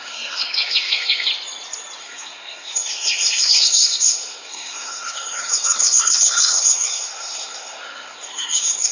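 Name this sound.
songbird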